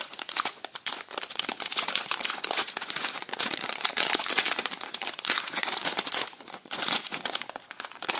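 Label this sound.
plastic bag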